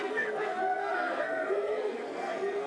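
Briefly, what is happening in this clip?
A group of male voices chanting and calling in short, repeated held notes, mixed with shouting and crowd chatter.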